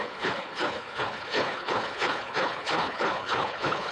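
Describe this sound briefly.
Exhaust of CFL 5519, a class 42 (BR 42) 2-10-0 steam locomotive, chuffing as it pulls away with a passenger train.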